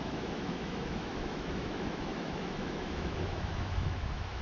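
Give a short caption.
Steady rush of water, likely falling over a dam spillway.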